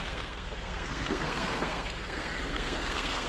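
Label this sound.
water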